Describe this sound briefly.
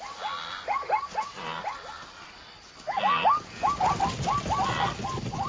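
Plains zebras giving rapid barking alarm calls, short yelping barks in two quick runs.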